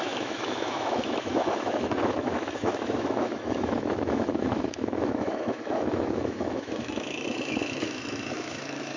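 Motorcycle engine running on the move, with wind buffeting the microphone.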